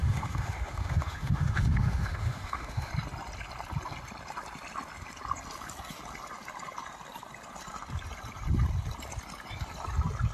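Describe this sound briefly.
Water pouring from the open end of an irrigation pipe into a shallow muddy puddle, a steady splashing flow.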